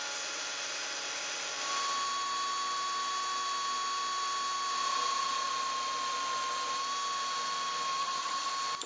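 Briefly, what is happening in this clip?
Cloth rubbing over a rusty metal tripod fitting, faint and uneven.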